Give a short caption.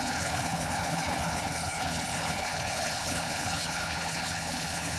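Tyler Patriot XL self-propelled sprayer's engine running steadily as the machine drives past, spraying.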